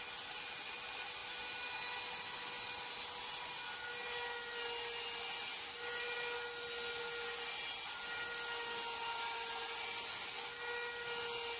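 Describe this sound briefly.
Router spindle on an MPCNC machine running with a steady high whine as a 1/4-inch end mill cuts a 10 mm deep pocket in iroko hardwood.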